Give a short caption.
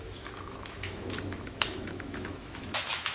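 Scottish terriers' toenails clicking rapidly on a hardwood floor as the dogs scramble about.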